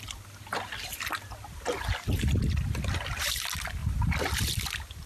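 Coracle paddle strokes: the paddle dipping and pulling through lake water, with splashing and trickling drips several times over. A loud low rumble comes in about one and a half seconds in and stays.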